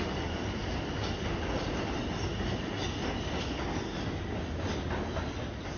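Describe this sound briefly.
New York City Subway Bombardier R142 train running along the station platform, with a loud steady rumble of wheels on rail.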